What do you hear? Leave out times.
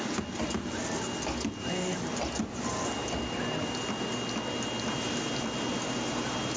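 2013 Autometrix Advantage plotter/cutter running, its servo motors whining as the gantry and tool head drive a rotary cutting wheel across sailcloth. A thin high tone comes and goes.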